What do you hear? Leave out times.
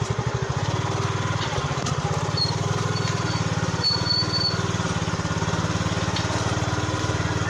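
Small motorcycle engine running steadily at low revs as the bike is ridden slowly over a rough, rocky dirt trail.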